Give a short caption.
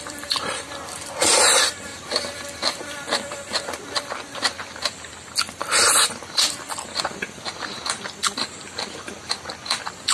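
Close-miked chewing and crunching of fried chicken intestine and pork fat with rice.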